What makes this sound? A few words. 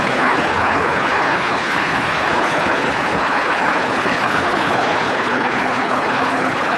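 siren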